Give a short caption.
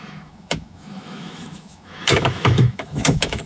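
Hand ratchet with a socket extension clicking rapidly in quick runs as bolts are backed out of a car's lower dash panel.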